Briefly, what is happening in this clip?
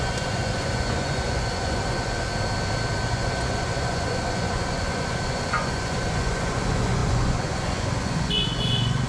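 Steady rushing noise of a wood fire burning hard in a turbo stove fed by its small 12-volt electric blower, mixed with street traffic.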